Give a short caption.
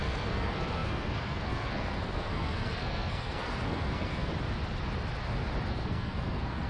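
Small surf breaking and washing over sand in the shallows, with steady wind buffeting the microphone.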